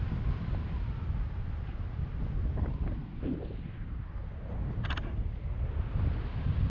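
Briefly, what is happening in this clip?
Airflow buffeting the action camera's microphone during a tandem paraglider flight.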